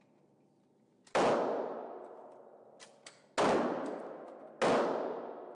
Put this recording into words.
Various handguns being shot in an indoor shooting range, mostly .40 and .45 caliber semi-automatic handguns. There were 3 or 4 shooting lanes in use at the time, so there is a lot of overlap of the various guns.